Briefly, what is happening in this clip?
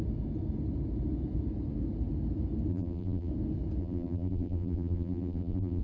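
Steady low rumble of an airliner's engines and rushing air, heard inside the passenger cabin during the landing descent.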